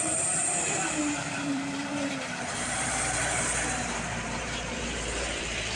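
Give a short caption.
Heavy diesel truck engines running at low speed as trucks crawl through mud.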